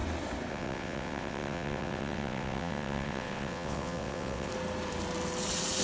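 Case TR320 compact track loader's diesel engine running steadily with a held hum. Near the end, gravel pours out of its tipped bucket into the trench with a rushing, rattling hiss.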